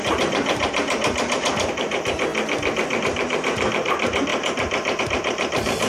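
Stationary sheet-metal forming machine working a panel, its tooling striking in rapid, even strokes, about six a second; it stops shortly before the end.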